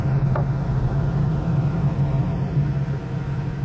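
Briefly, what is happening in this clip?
Table saw finishing a rip cut through a red oak board.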